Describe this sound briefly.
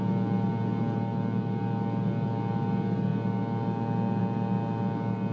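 Fokker 100's rear-mounted Rolls-Royce Tay turbofan running steadily in the climb, heard from inside the cabin: a low rumble with several steady whining tones above it.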